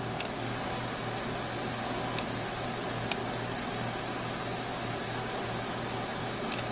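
A few sharp computer mouse clicks, spaced a second or more apart, over a steady low electrical hum.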